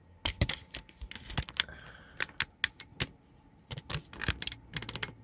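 An irregular run of sharp clicks and light taps of handling as a camera is being set on its mount over the desk.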